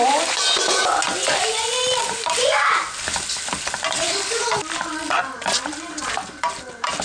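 Vegetable and gopchang stir-fry sizzling in a wok while a spatula tosses it, with many sharp clanks and scrapes of the spatula against the pan. The sizzle thins out in the second half while the clanks go on.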